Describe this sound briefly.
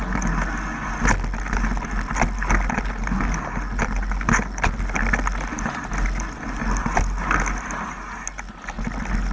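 Mountain bike rolling fast down a dirt trail: wind rumble on the microphone and tyre noise on the dirt, with frequent sharp clicks and rattles as the bike jolts over bumps.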